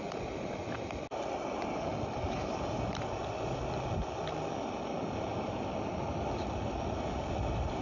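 Portable gas-canister camping stove burning under a small pot with a steady hiss while food fries in it, and a metal spoon clinks and scrapes against the pot a few times in the first half.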